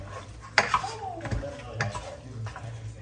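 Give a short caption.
Spatula stirring chicken pieces in a cooking pot, with a few sharp clacks of utensil against the pot.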